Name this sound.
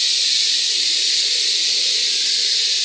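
hiss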